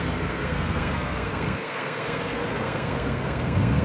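Classic car engine and exhaust running as the car drives by at low speed. The sound dips briefly about two seconds in and grows louder again near the end.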